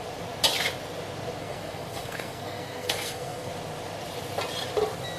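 Vegetables and fried tempeh sizzling in a wok while a spatula stirs them, scraping against the pan several times.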